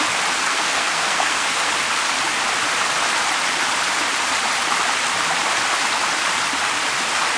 Conjunction between Chat To River & Lotus Stream, Maclehose Trail Sec., Tai Lam, Hong Kong - Conjunction between Chat To River & Lotus Stream
The recording is taken at a junction of the stream, Chat To River which is named for having 7 bridge constructed across as ""Chat"" is seven in Chinese, and Lotus Stream which is named for the stream from Lin Fa Shan (Lotus Hill) to the Tai Lam Chung Reservoir. You can listen to the soundscape of running water alongside some bird callings.
七渡河溪流建有有七條石橋橫跨連接路徑故而命名，蓮花石澗則起源自蓮花山流入大欖水塘，這點位於兩條水流的交匯點。你可以聽到流水伴著鳥鳴的聲景。
#Water, #Stream, #Bird